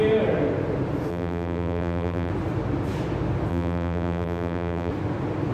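Steady hum of room noise, with a brief murmur from a man's voice about half a second in.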